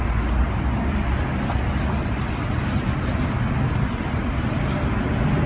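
Steady low outdoor rumble of distant city traffic, with a few faint, short, light ticks.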